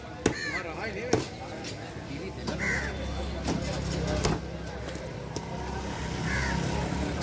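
Heavy steel cleaver chopping through fish on a wooden block: a series of sharp chops a second or two apart. A vehicle engine idles steadily underneath.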